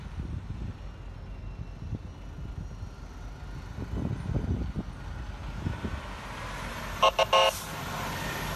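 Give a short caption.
Fire engine's diesel engine running as it pulls out.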